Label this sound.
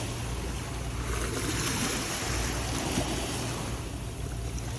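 waves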